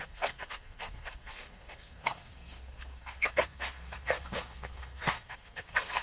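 Coconut husk being pried and torn off on a husking spike: irregular cracking and ripping of the fibrous husk, a few sharp cracks a second.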